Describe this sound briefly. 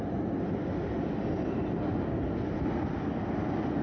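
R160 New York City subway car running through a tunnel, heard from inside the car: a steady loud rumble of steel wheels on the rails and the car body rattling.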